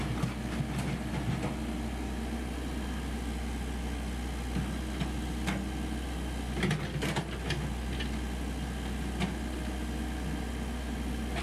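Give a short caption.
Komatsu PC78US mini excavator's diesel engine running steadily while it works.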